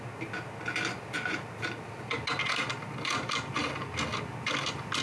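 Stainless steel cable-railing tensioners being pushed into their post-mounted stainless receivers one after another. The metal parts make faint, light clicks and taps at irregular intervals.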